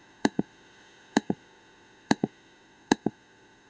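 Sharp clicks in close double pairs, like a tick-tock, repeating steadily about once a second: five pairs, with quiet in between.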